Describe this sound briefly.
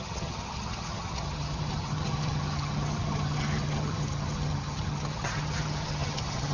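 Mini Fancee Feest alcohol stove burning under a paper container of water as the water heats toward a boil: a faint steady hiss with light crackle.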